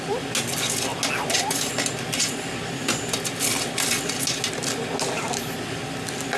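Irregular sharp clicks and light taps of food handling: cooked chicken wings being moved around on a foil-lined metal baking sheet, and a utensil clicking in a plastic container of sauce.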